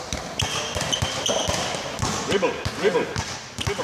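Basketball being dribbled hard on an indoor court floor, a steady run of bounces at about two to three a second.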